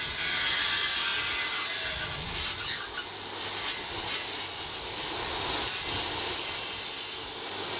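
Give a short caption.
Handheld circular saw cutting through aluminium tube.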